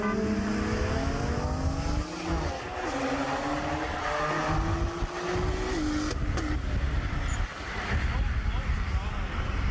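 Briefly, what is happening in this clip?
BMW 335i's N54 twin-turbo straight-six, fitted with upgraded 19T turbos, heard from inside the cabin.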